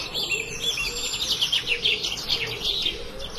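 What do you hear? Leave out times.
Songbirds singing.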